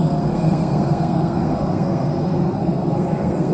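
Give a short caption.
Steady drone of jet airliner turbine noise on an airport apron: a rushing hiss with several even, unchanging tones.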